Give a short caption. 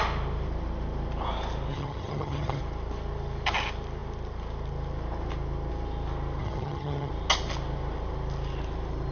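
Wheel loader's diesel engine idling steadily, with a slow pulsing low note.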